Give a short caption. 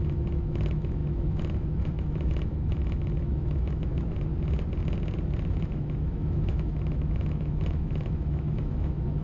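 Cabin noise of an Airbus A319 taxiing after landing: a steady low rumble with a constant hum from the idling jet engines.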